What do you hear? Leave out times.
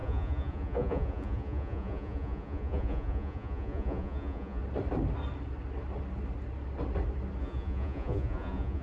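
Diesel railcar running along the track, heard from on board.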